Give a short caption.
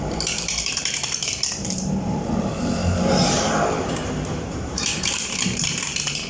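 Small wooden toy car clattering down a wooden zigzag ramp, clicking as it drops from one slanted step to the next.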